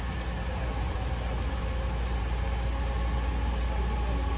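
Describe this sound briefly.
AirTrain JFK people-mover car running along its elevated guideway, heard from inside the car: a steady low rumble with a faint steady whine above it, growing gradually louder.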